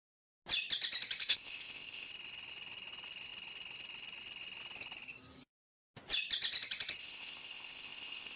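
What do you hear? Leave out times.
A shrill, steady, insect-like buzzing trill.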